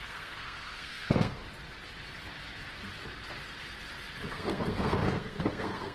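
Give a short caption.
Ribeye steak frying in butter and olive oil in a hot pan: a steady, continuous sizzle.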